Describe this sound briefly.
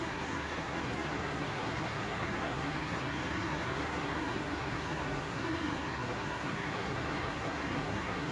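Mobile flash butt rail welding plant's power unit running, a steady machine drone with a constant hum.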